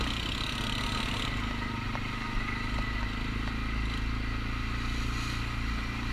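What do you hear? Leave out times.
CFMOTO ATV engine running at a steady pace over a rough, rocky trail.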